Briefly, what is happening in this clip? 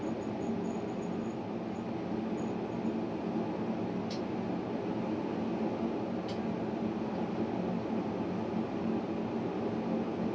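Tram running along its line: a steady rolling rumble with a low motor hum and occasional light clicks.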